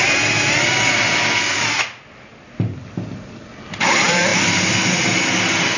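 Power drill with a 5/16-inch bit boring through drywall, running with a steady whine in two runs of about two seconds each. Between the runs there is a short pause with a couple of clicks.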